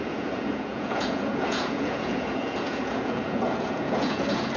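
Train running noise heard from the cab of a converted brake coach: a steady rumble of wheels on rail, with four sharp clacks as the wheels cross rail joints and pointwork.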